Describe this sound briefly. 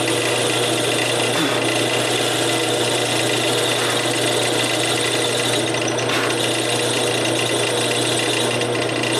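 Drill press running steadily while its bit bores into a guitar body's wood, with a continuous motor hum and cutting noise.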